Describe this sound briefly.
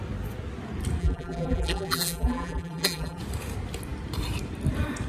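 Close-up chewing of rice and small whole shrimp, with scattered sharp clicks from a metal spoon on the ceramic plate and crunching.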